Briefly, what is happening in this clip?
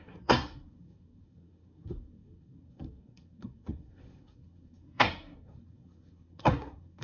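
A tarot deck handled and shuffled by hand.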